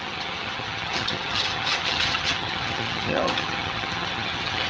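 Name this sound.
paper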